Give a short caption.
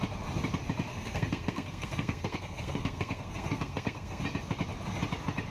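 An express train hauled by a WAP-7 electric locomotive passing close at speed, its ICF coaches' wheels making a rapid, continuous clickety-clack over the rail joints.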